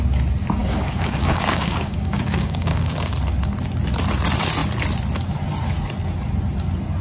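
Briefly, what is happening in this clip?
Clear plastic bag crinkling and rustling in irregular bursts as a bagged tablet case is handled and lifted from a cardboard box.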